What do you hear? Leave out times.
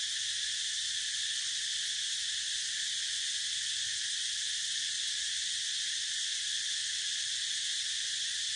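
A steady, high-pitched insect chorus: a constant shrill drone that never pauses or changes.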